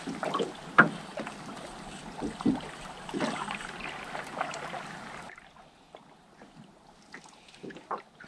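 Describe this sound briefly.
Water lapping and slapping against a small boat's hull, with scattered knocks and clunks over a steady hiss.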